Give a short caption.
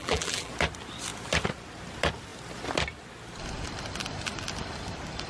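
Wood being chopped with a blade.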